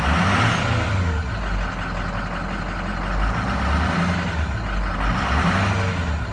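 Ford 6.0L Powerstroke turbo diesel V8 running in the cab of a 2006 F-350 Super Duty, revved up briefly a few times from idle.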